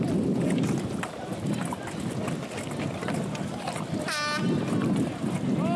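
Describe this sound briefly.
Wind on the microphone beside open water, with distant voices shouting.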